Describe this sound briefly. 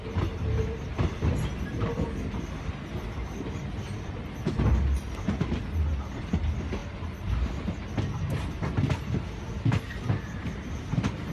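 Passenger coach wheels running on the track as the train pulls into the station.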